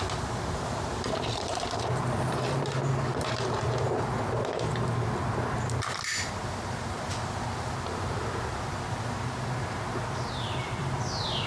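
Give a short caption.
Clicks and rustles of thin wires being handled.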